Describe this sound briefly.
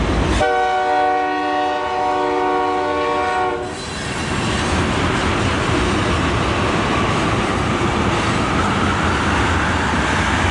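CSX freight train's diesel locomotives approach with a low engine rumble that grows louder.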